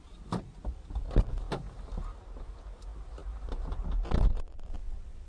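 Steady low rumble of a vehicle in motion heard from inside the cab, with a few sharp knocks in the first couple of seconds and a louder burst of noise about four and a half seconds in.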